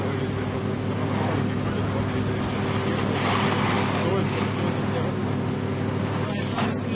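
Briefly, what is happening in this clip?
A fire engine running steadily with an even hum, driving its pump, with the hiss of a fire hose jet spraying water onto a burning building.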